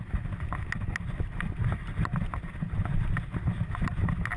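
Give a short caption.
Mountain bike ridden fast down a dirt forest trail: the tyres rumble over the ground and the bike rattles and clicks over bumps, with wind buffeting the microphone.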